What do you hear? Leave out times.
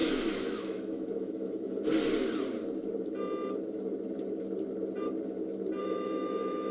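An engine sound module on a Kyosho Inferno GT3 brushless RC car plays simulated engine revs through its speaker.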